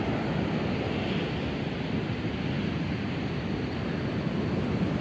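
Ocean surf breaking and washing up the beach: a steady rush of waves that swells a little near the end.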